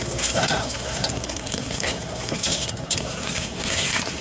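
Irregular crackling, scraping and small clicks of hands working a handbrake cable up through a van's underbody, close to the microphone.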